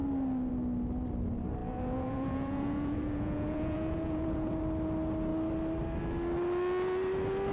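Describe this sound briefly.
Kawasaki ZX-10R inline-four engine of a Formula 1000 race car at speed, heard from the cockpit.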